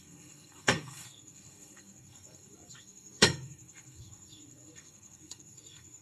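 Two sharp metallic clacks, about two and a half seconds apart, from a Maruti steering rack being handled and worked, with faint small clicks of metal parts in between.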